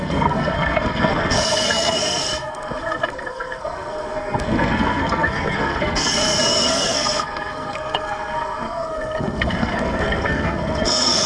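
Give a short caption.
A scuba diver breathes through an Atomic regulator.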